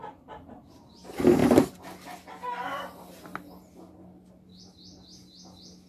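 Gloved hands handling a rusty metal wire cutter: a few light clicks, then a loud brief rustling scrape about a second in and more rustling after it. A low steady hum runs underneath, and a bird chirps five quick times near the end.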